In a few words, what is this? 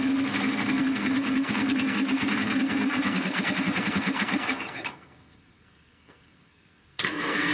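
pony engine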